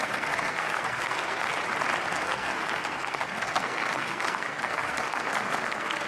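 Steady applause from a large seated group of parliamentarians, many hands clapping at once in a dense, continuous patter.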